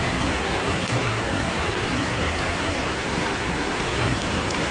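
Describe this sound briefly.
Wood campfire crackling: a steady hiss with a few sharp pops.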